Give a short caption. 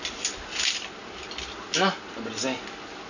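Irregular sharp clicks and knocks of a plastic pipe, tape measure and hand tools being handled and set in a bench vise.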